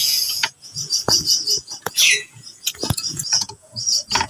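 Small birds chirping, with a few sharp metallic clicks and taps as pliers work a seized nut on the head of a hand water pump.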